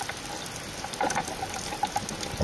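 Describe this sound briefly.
Underwater recording.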